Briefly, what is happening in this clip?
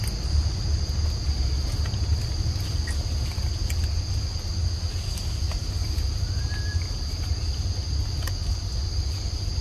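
Steady high-pitched insect chorus, like crickets or cicadas, running under a strong low rumble.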